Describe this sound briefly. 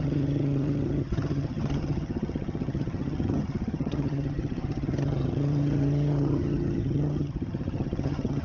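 Dirt bike engine running at low, uneven revs, rising and falling with the throttle as the bike crawls over rocks, with a few knocks and clatters from the rough ground.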